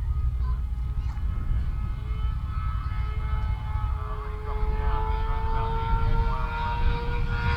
Glenshire, York, UK - Motorcycle Wheelie World Championship 2018 ...
Motorcycle Wheelie World Championship 2018 ... Elvington ... 1 Kilometre Wheelie ... open lavalier mics clipped to a sandwich box ... blustery conditions ... positioned just back of the timing line finish ... all sorts of background noise ...
18 August 2018